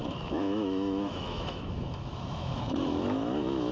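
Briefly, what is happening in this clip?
Dirt bike engine revving in repeated spurts as the rider opens and closes the throttle over rough ground, its pitch climbing and falling.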